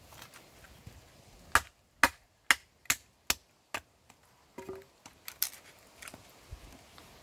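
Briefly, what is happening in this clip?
A SOG Tech Bowie knife chopping into wood.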